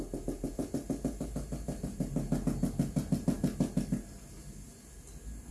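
Rapid, even tapping on a plastic powdered-sugar container held over a glass jar, about seven taps a second, shaking a little sugar into the mix; it stops about three and a half seconds in.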